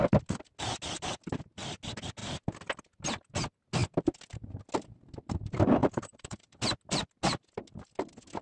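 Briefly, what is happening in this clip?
DeWalt cordless drill-driver running screws into thick timber boards. It comes in many short stretches of whirring and grinding that start and stop abruptly, one after another.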